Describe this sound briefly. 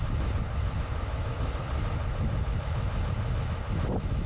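Ruston-Bucyrus 22RB dragline's diesel engine idling steadily.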